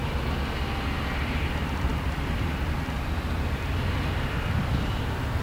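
Diesel engines of a Caterpillar 773G rigid dump truck and a Caterpillar bulldozer running together, a steady low rumble, while the truck raises its bed to tip a load of earth.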